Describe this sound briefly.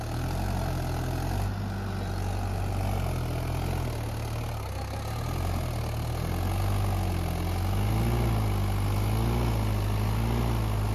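Swaraj 843 tractor's diesel engine running hard while stuck in deep mud, its pitch rising and falling with the throttle.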